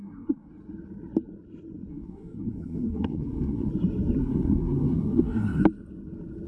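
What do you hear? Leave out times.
Underwater cutting torch burning, heard underwater: a loud, steady rumbling gurgle of gas bubbles around the cut.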